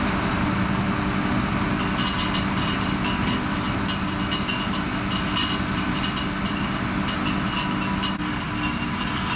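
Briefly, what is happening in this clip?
Heavy potato-harvesting machinery running steadily with a strong low engine hum.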